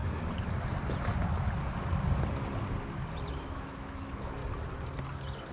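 Shallow creek running over pebbles and stones, a steady water sound.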